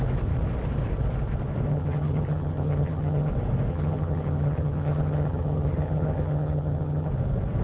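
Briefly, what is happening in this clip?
Steady, loud wind rush and low rumble on the camera's microphone during a fast downhill ride on a bike, with tyre noise from the road.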